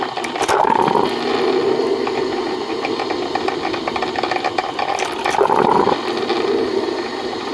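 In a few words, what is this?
coffee maker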